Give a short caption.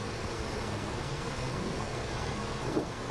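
Carpet-drying fan rebuilt with a variable-speed ECM blower motor, set to half speed, running steadily: a constant rush of air over a low hum. A faint tap or two from hands working on the engine.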